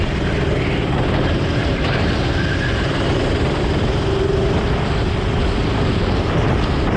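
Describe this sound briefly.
Kart engine running hard at speed, its pitch rising and falling a little through the corners.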